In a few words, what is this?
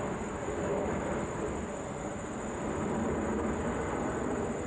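rumble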